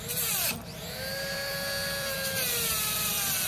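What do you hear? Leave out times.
Handheld rotary tool with an abrasive cut-off wheel cutting into the steel plier jaws of a multitool: a high motor whine that repeatedly dips in pitch and recovers, over a gritty grinding hiss.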